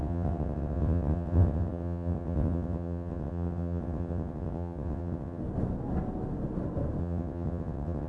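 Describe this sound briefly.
Yui Rail 1000-series monorail car running.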